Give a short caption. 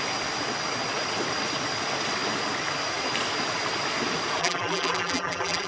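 Rocky jungle stream flowing, a steady rush of water.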